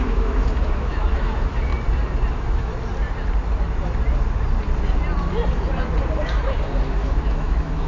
Brno, Lužánky - park ambience
11:33 Brno, Lužánky
(remote microphone: AOM5024/ IQAudio/ RasPi2)